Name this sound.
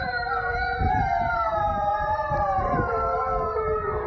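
canid pack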